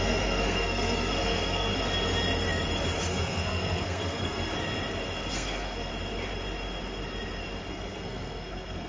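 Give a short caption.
Passenger train pulling into a station.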